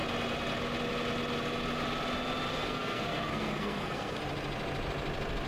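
Peterbilt 220 hook truck's diesel engine running while its Palfinger hooklift hydraulics lower the tarped, loaded dumpster level onto the truck frame. A steady engine hum with several held tones, some dropping in pitch and stopping about two and a half to three and a half seconds in, after which it settles a little quieter.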